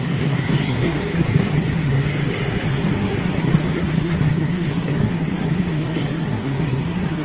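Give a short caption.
Steady low rumble of distant vehicles, holding an even level throughout.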